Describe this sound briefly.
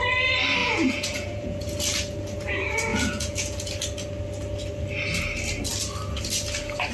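Domestic cats meowing.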